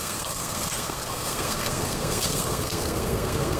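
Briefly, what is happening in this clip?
Octopus legs sizzling in oil in a cast-iron skillet over a gas stove, with scattered sharp pops and clicks of tongs and spattering oil.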